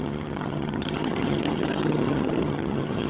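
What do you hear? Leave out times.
Fireworks bursting.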